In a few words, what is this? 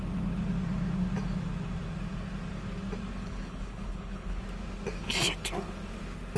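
car engine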